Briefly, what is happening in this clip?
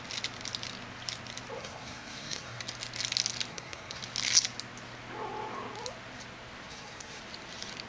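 Crackly crinkling and rustling of a shiny metallic ribbon bow as a tiny Persian kitten bites and paws at it, in quick irregular bursts, with a few faint kitten mews.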